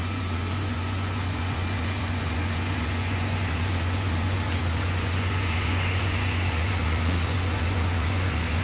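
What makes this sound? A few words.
printing press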